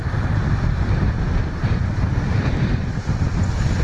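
Strong wind buffeting the microphone over rough sea breaking along a seawall: a steady rushing noise with a heavy low rumble.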